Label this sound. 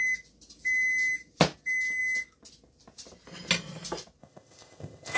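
microwave oven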